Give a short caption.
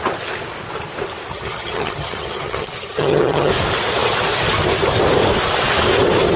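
Wind buffeting a helmet-camera microphone over water rushing and slapping under a windsurf board sailing through chop.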